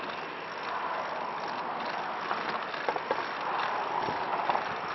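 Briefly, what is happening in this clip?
A tadpole recumbent trike rolling along a concrete path, a steady rushing rolling noise.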